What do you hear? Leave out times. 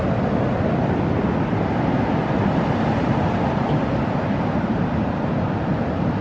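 Steady wind and water-wave noise.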